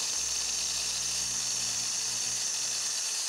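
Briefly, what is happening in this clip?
Shaper Origin handheld CNC router running with a steady hiss and hum as it cuts the inside edge of a pocket in wood.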